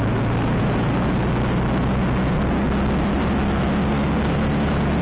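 Small engine of a motorized bicycle running steadily as the bike rides along, a low, even engine hum under a steady rushing noise.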